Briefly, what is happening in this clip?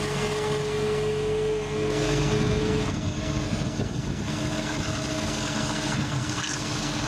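Wheeled excavator working.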